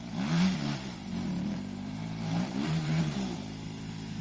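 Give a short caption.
Dirt bike engine running and revving.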